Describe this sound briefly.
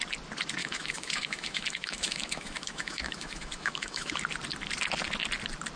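Maltese dog gnawing a dog chew stick.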